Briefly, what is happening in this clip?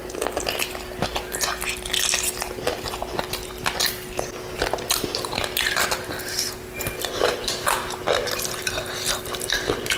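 Close-miked eating: a person chewing and biting curry-soaked meat eaten by hand, with irregular crunches and wet mouth clicks. A faint steady hum runs underneath.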